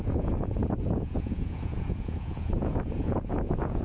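Wind buffeting the phone's microphone in uneven gusts, over the distant running of a combine harvester cutting wheat.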